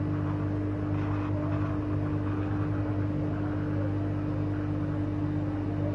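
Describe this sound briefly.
Hot air rework station blower running steadily with a constant low hum while it heats a phone board's CPU to reflow its solder.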